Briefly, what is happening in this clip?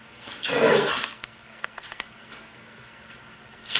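Dalmatian barking.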